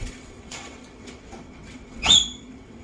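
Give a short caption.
Cockatiel calling.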